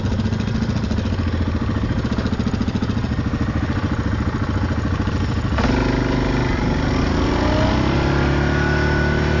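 Yamaha Grizzly 700 ATV's single-cylinder engine running at low revs with a rapid firing beat. About two-thirds of the way in the sound changes suddenly, and the engine's pitch then rises steadily as it picks up speed.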